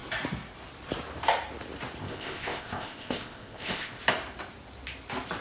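Several light knocks and clicks with faint rustling between them, as of objects being handled and set down.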